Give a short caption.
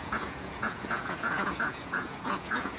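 A flock of mallard ducks quacking: many short quacks in quick, irregular succession, often overlapping.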